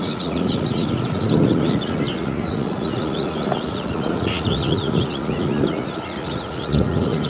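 Many small birds chirping and singing continuously over a low, unsteady rumble of distant noise.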